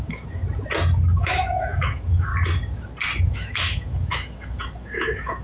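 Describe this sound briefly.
Close-miked chewing of a mouthful of rice and fish: irregular wet mouth clicks and smacks at an uneven pace.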